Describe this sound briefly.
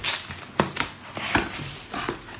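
Parcel packaging being crinkled and crumpled as a package is unwrapped by hand.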